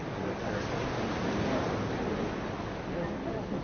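Steady rushing background noise with faint, indistinct voices murmuring under it.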